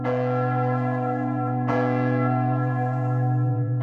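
Large church bell tolling, struck three times about two seconds apart. Each stroke rings on in many overtones over a deep, steady hum that carries through the strokes.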